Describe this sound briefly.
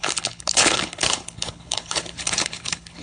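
Foil wrapper of a Donruss Elite football card pack crinkling and tearing as it is ripped open by hand: an irregular run of crackles.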